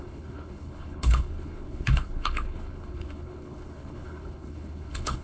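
Computer keyboard keystrokes: four separate key presses spread over the seconds, one of them entering a router command, over a steady low hum.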